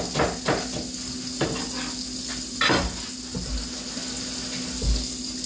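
Kitchen knife chopping an onion on a cutting board, quick strokes about four a second, then a couple of louder knocks, the loudest about two and a half seconds in. A faint steady sizzle of melted margarine in a pot on the stove runs underneath.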